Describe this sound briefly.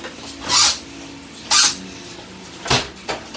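A few scuffing footsteps.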